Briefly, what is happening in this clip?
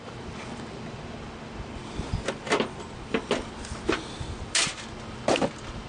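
Latches and lid of a Coleman Classic two-burner propane camp stove's case being worked open: a series of sharp clicks and knocks.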